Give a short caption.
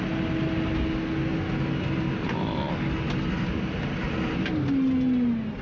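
New Holland T6.180 tractor's six-cylinder diesel engine running steadily, heard from inside the cab with a steady whine over the drone.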